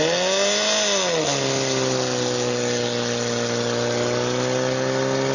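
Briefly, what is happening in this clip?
Portable fire-sport pump engine revving up to full speed and running steadily and loudly while pumping water.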